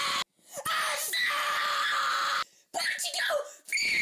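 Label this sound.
child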